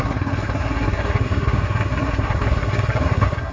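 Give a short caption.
Tractor engine idling with a steady deep chug.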